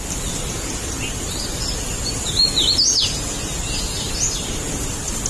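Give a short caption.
Woodland ambience: a steady high-pitched insect drone.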